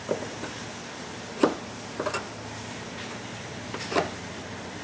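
A razor blade scraping excess plastic bonder off a cracked plastic fender, in about six short, separate strokes; the loudest comes a little under two seconds in, with a quick group of strokes near the end.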